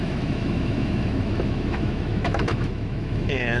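6.7 L Cummins diesel running at a steady low idle, heard from inside the cab, with a few sharp plastic clicks from the interior trim about two and a half seconds in.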